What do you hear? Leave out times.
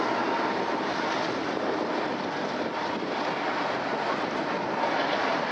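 Union Pacific freight train of autorack cars rolling past, a loud, steady noise of steel wheels on the rails.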